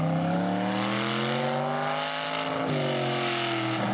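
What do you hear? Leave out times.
Mega mud truck engine running loud.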